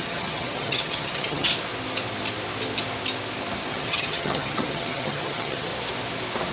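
Cardboard graphics-card box being handled and turned over in gloved hands: scattered light clicks and taps at irregular intervals, over a faint steady hum.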